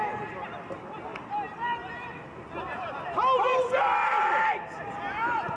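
Men shouting across a football pitch during play: scattered short calls and overlapping voices, with a loud drawn-out shout about three seconds in that is the loudest sound.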